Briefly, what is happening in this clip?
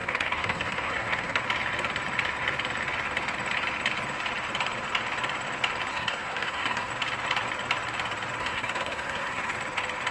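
Milling machine running a gear-cutting disc cutter through a 4340 chromoly steel gear blank on the finish-depth pass: a steady machine whine with the dense ticking hiss of the cutter teeth shearing steel.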